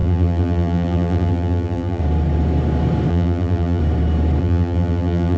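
Dash 8 Q300's Pratt & Whitney PW123 turboprops and propellers heard inside the cabin: a steady loud low drone with a steady higher tone above it. The aircraft is on approach with its landing gear extended.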